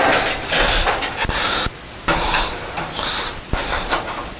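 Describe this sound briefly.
Hands fitting a small cover under a stainless-steel grill's control panel: irregular scraping, rustling and clicking of parts against the metal cabinet.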